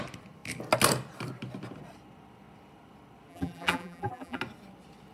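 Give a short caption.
Wooden knocks and clatter from a carved maple rifle stock and tools being handled on a wooden workbench.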